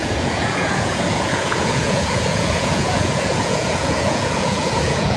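Kravice waterfalls: many cascades of water pouring over a wide rock ledge into the river pool, making a steady, loud rushing sound.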